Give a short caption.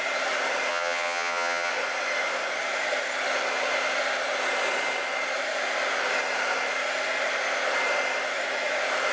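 Handheld hair dryer running steadily to dry wet acrylic paint, a rush of air with a thin steady whine.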